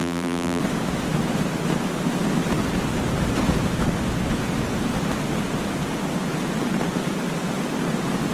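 Aquarium water circulation running: a steady rush of moving water and bubbles, even throughout with no pauses.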